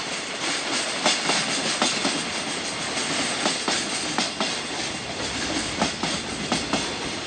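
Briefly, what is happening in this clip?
Long freight train passing at speed, its wagon wheels clattering in a steady, dense run of clicks over the rail joints.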